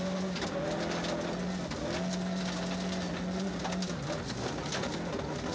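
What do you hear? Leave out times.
Rally car engine heard from inside the cockpit, running hard. Its note steps up and down several times as the revs change, over constant road and mechanical noise with many short crackles.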